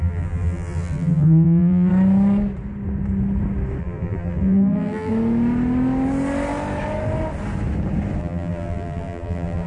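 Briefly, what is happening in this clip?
2004 Infiniti G35 Coupe's 3.5-litre V6, fitted with an aftermarket throttle body and exhaust, heard from inside the cabin under hard acceleration.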